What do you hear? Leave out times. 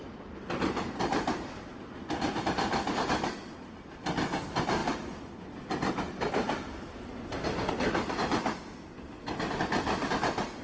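Double-stack intermodal freight cars rolling past.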